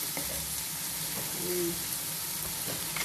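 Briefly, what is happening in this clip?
Chicken pieces with tomato and onion frying with a steady sizzle in an aluminium kawali, while a metal spoon scrapes and knocks against the pan as it is stirred.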